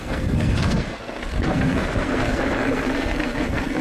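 Mountain bike riding fast down a rough dirt trail: a steady rumble of tyres and wind, with the chain and frame rattling and a couple of sharp knocks in the first two seconds.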